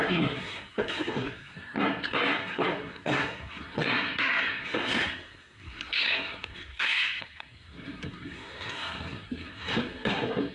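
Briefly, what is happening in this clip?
A hammer knocking and prying the nailed wooden slats off a shipping crate.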